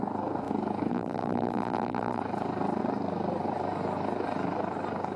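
A military helicopter hovering low, its rotor and engines running with a steady, loud noise.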